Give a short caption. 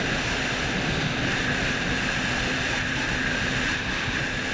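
Yamaha FX SHO WaveRunner's supercharged four-stroke engine pulling away.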